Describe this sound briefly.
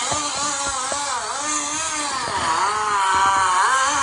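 Engine of a tree-cutting machine playing on the television, revving up and down in long smooth swells.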